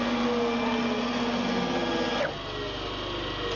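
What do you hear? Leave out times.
Mafell FM 1000 router motor on a DIY CNC router, spinning at about 25,000 rpm with an 8 mm chamfer mill cutting chamfers into 5083 aluminium: a steady high hum with cutting noise.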